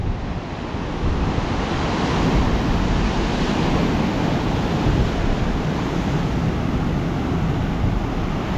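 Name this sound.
ocean waves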